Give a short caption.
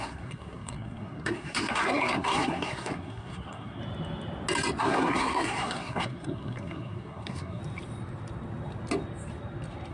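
A spatula scraping and stirring chicken pieces in thick masala in an aluminium pot.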